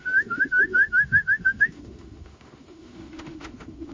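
Racing pigeons cooing at the loft, with a quick run of about ten short rising chirps over the first two seconds, then quieter with a few faint clicks.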